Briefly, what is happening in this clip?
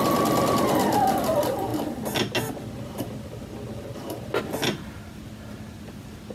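Electric domestic sewing machine stitching fabric in about five separate runs. Its motor whine rises as it speeds up and falls as it slows to each stop, with short clicks of handling in the pauses between runs.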